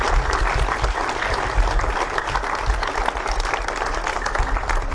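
A crowd applauding: many hands clapping at once in a dense, steady stream of claps.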